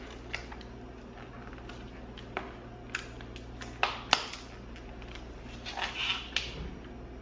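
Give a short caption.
Slime being handled in a plastic tub and its plastic film peeled back and lifted: scattered sharp clicks and crinkles.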